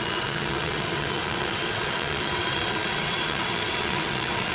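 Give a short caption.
Boeing 737-800's CFM56-7B jet engines running at taxi power: a steady jet rush with a high whine that rises slowly in pitch over the later part.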